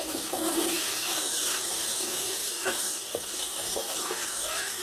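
Chopped onions sizzling steadily in hot oil and ghee in a large metal pot, just after going in, with a couple of light scrapes of a metal ladle about three seconds in.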